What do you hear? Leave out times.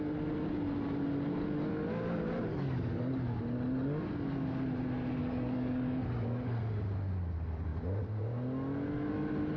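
Arctic Cat snowmobile engine running along the trail, heard from on board.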